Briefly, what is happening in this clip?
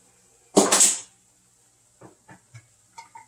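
Kitchen handling clatter.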